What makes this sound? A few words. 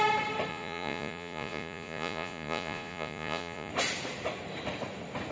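train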